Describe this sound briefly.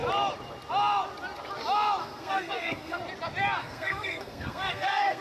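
Several voices shouting and calling out in short bursts across a football pitch, overlapping one another.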